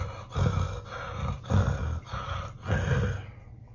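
A man imitating a monster's open-mouthed panting: a string of breathy in-and-out pants ("hih-huh, hih-huh"), fading out near the end.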